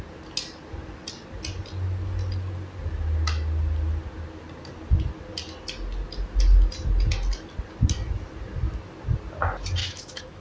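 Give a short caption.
Light clicks and taps of a small screwdriver and fingers working at a laptop's internal battery connector to disconnect the battery.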